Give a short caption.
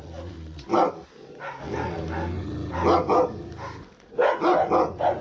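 Alabai (Central Asian Shepherd Dog) barking hard in about four runs of rapid barks, with short pauses between them.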